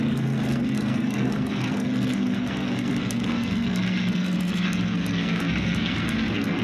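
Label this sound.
propeller aircraft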